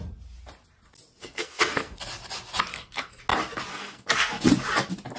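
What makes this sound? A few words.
knife cutting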